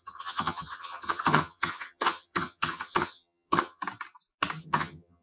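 Typing on a computer keyboard: a quick run of keystrokes, then slower, separate key presses.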